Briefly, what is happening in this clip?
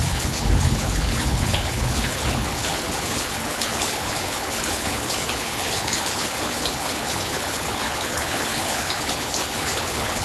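Steady rain falling on a corrugated roof and a wet concrete yard, with water dripping from the eaves and many sharp drop ticks.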